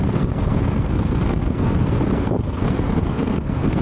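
Steady wind rushing and buffeting over the microphone of a camera mounted on a Yamaha Ténéré 250 motorcycle riding at highway speed, with road and engine noise beneath.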